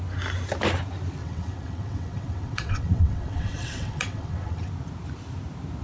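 Light handling noise of fingers on a motorcycle's plastic side cover: a few sharp clicks and a short scrape, on a faint background. A low hum cuts off suddenly a moment in.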